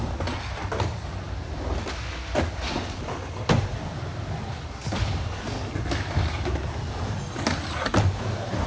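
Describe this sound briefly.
Skateboard wheels rolling with a continuous low rumble, broken by the clacks and hits of the board during tricks.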